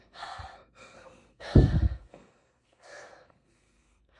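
A boy breathing and sighing close to a phone microphone: four breathy exhales, the loudest about two seconds in, with a low rumble of air striking the mic.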